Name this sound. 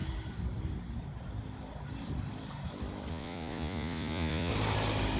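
ATV engine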